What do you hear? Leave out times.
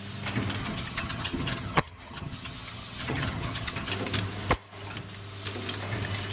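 An automatic nylon zipper film-sealing, hole-punch and pin-box machine running: a steady low hum with constant fine rattling of metal parts in its vibratory bowl feeders.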